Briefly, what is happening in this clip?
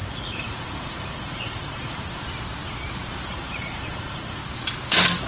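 A recurve bow shot.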